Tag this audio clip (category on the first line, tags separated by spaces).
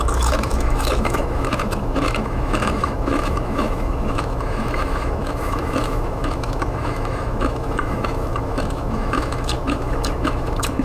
Sound effects > Human sounds and actions
foley Blue-brand human eat Blue-Snowball bacon